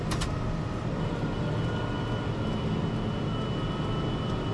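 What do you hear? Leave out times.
Kubota M5-091 tractor's four-cylinder turbo diesel running steadily under way, heard from inside the closed cab.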